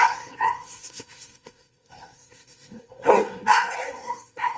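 A dog barking and whining: a couple of short calls at the start, then a cluster of them in the second half.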